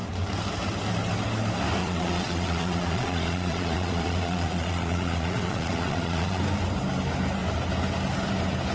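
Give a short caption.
Monster truck engine running loud and hard as the truck drives across the dirt arena, its pitch stepping up and down as the throttle changes.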